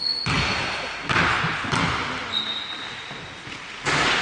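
Basketball bouncing on a gym floor, several sharp bounces spaced under a second apart, with short high squeaks. It gets louder and noisier near the end.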